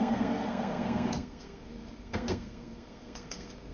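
The Hercus PC200 CNC lathe's axis drive hums steadily for about a second and a half as the tool carriage traverses toward the material, then stops. After that come several short sharp clicks of keys being pressed on the control computer.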